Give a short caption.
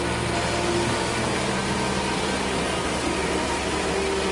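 BMW E39 M5's S62 V8 idling steadily.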